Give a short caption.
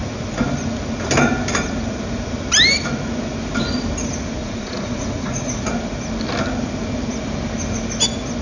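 Canaries peeping and chirping: short thin high squeaks scattered irregularly.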